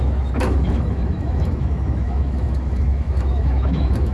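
Narrow-gauge train running, heard from on board: a steady low rumble with a few sharp clicks, the loudest about half a second in.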